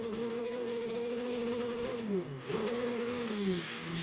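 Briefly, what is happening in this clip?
Gas-powered RC racing boat's small two-stroke engine, a modified Zenoah, buzzing at high revs around the course. Its pitch wavers and rises and falls.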